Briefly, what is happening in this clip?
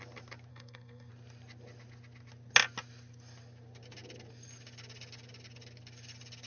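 Hobby knife scratching and scraping at the surface of a small resin model part, roughening it so the glue on a metal photo-etch part will bond: runs of quick little scrapes.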